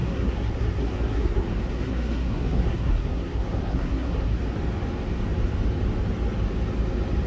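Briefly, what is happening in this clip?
Resort tram car running along its track, heard from inside the car: a steady low rumble of the car in motion.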